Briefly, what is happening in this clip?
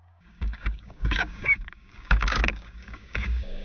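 Heard underwater.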